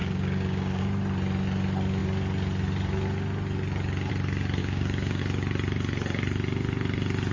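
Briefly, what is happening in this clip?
Engine of a Vigorun VTC550-90 remote control mower running steadily while it cuts long grass.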